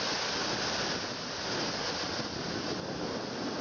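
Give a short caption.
Whitewater river rapids and a small waterfall, a loud, steady rush of churning water.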